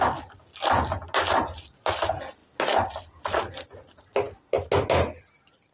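Metal potato masher pressing down into boiled potatoes softened with milk in an aluminium pot: a steady run of short thuds against the pot, about two to three strokes a second, stopping about five seconds in.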